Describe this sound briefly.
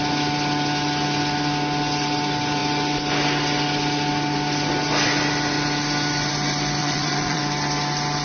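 Soybean grinding mill running steadily while soybeans feed from its hopper into the grinder. It gives a constant hum and whine over a high hiss.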